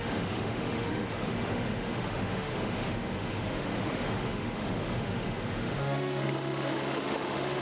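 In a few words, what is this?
car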